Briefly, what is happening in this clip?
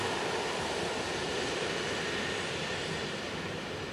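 An electric-hauled passenger train of Corail coaches passing at speed: a loud, steady rush of wheels on rail.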